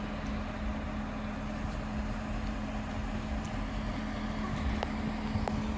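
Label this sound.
car engine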